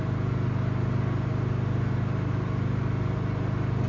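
Steady low mechanical hum of a running motor, even and unchanging.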